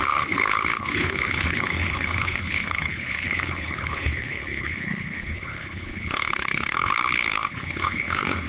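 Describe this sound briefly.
Four-stroke race quad's engine revving hard and backing off again and again as the throttle is opened and closed, its pitch rising and falling, heard from the quad itself with wind and rough-track noise.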